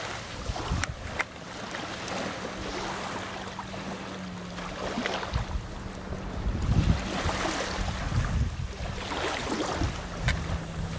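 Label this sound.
wind and water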